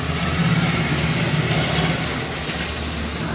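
A mouthful of rice and curry eaten by hand and chewed, over a steady low rumble like an engine running, with one sharp click near the start.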